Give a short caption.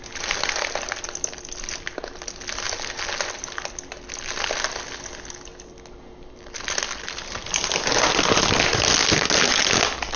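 Crinkling foil packaging being handled in repeated bursts, with short pauses between handfuls.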